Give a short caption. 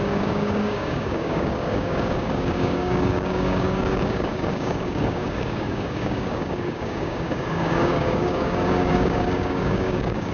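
Lotus Elise S1 111S's 1.8 Rover K-series VVC engine heard from inside the open cabin at track speed, under heavy wind and road noise. The engine note rises in pitch under acceleration and drops away several times as the driver lifts and changes gear.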